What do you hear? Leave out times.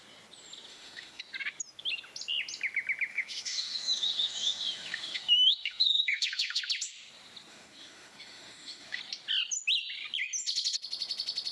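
Several songbirds singing and calling in the trees, a busy mix of high chirps and whistles broken by rapid trills.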